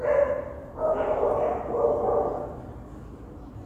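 A dog barking: one short bark, then a longer run of barks from about a second in.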